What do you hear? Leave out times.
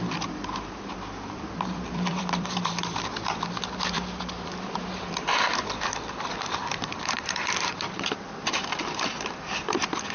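Hands handling a small cardboard box and a clear plastic blister tray while unpacking a die-cast model car: irregular clicks, taps and crinkles of the thin plastic and card, over a faint low hum.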